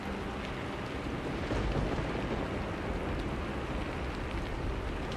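Steady rain falling, with scattered faint drop ticks and a low rumble of distant thunder swelling about one and a half seconds in.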